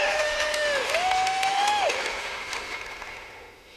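Audience applause with scattered claps and a couple of drawn-out calls from the crowd, dying away over about three seconds.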